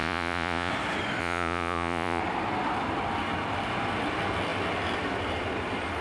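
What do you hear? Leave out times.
Transport for Wales Sprinter-type diesel multiple unit passing close and pulling away.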